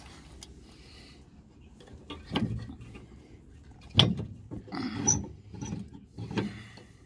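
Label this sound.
metal hardware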